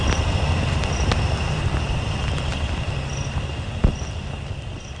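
Added background soundtrack with a steady high tone, short high chirps about once a second and a low rumble, fading out toward the end; a single sharp click a little after four seconds in.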